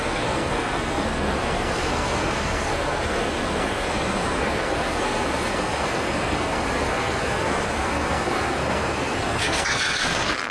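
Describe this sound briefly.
Steady rush of a shallow mountain river flowing over rocks and a riffle.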